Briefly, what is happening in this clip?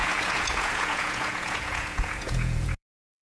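Audience applauding.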